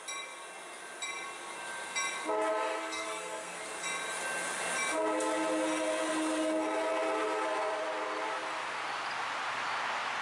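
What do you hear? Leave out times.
A passenger train's multi-note horn sounds four blasts, the last the longest, over a bell ringing at a steady rhythm.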